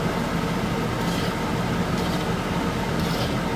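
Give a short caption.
Beef fat boiling in water in a wok while it renders into tallow, over a steady mechanical hum.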